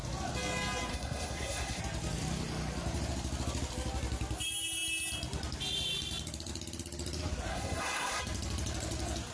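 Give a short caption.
Busy street crowd with indistinct voices and a low engine rumble, punctuated by four short vehicle-horn toots.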